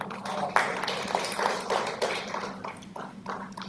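A small audience clapping: dense hand claps that thin out over the last second or so.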